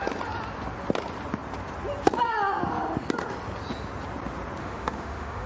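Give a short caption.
Tennis rally on a grass court.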